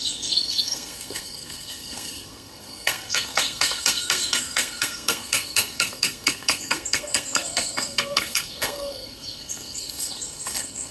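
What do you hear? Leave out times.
Wild birds chirping.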